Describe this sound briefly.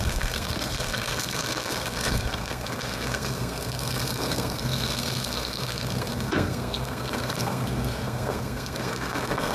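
Vegetables sizzling in a miniature metal wok while being stirred and tossed with two small wooden spatulas, with several sharp taps of the spatulas against the pan.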